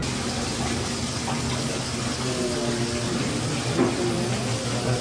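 Water running steadily from a tap into a stainless-steel sink, starting abruptly just after the beginning.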